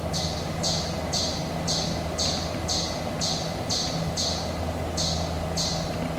Soundscapes > Nature
East Brookfield Lake spring sunset atmos
Recorded in spring, at sunset in stereo at 16-bit at the East Brookfield Lake, MA, USA, using an Olympus LS-11 linear PCM recorder.
nature, birds, sunset, atmos, field-recording, lake, ambience